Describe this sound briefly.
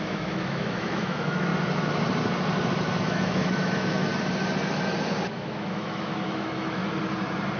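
Lorry engine and road noise heard from inside the cab while driving, a steady low hum with a faint whine that slowly rises in pitch.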